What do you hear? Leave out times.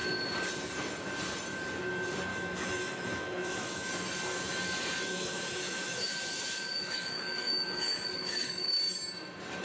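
Freight train tank cars rolling past close by, steel wheels running on the rails with a steady high wheel squeal.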